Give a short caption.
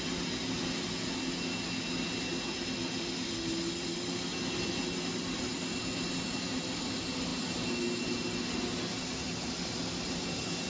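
Bystronic Bystar 3015 CNC laser cutting machine cutting steel sheet.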